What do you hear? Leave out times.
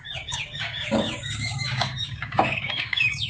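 Birds chirping in a quick run of short calls, with scattered small clicks.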